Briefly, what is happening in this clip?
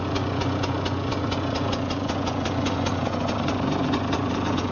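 2014 KTM 125 SX's single-cylinder two-stroke engine idling steadily through its expansion-chamber exhaust, with an even, rapid pulse.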